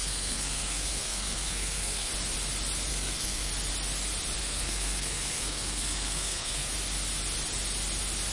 static noise2
This is the same static noise clip, but normalized to 0 dB with Audacity.
Turn the volume down, when listening this one. This is loud!
radio, noise, hiss, Static